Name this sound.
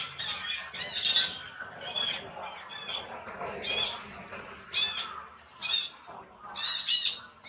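animal calls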